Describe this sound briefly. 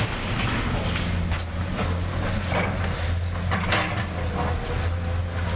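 Heavy diesel machinery running steadily with a deep engine drone.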